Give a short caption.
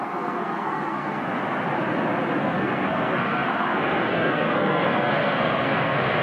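Jet engines of an Airbus A320-family airliner on its landing roll, heard from beside the runway.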